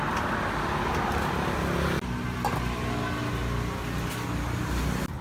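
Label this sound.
tongs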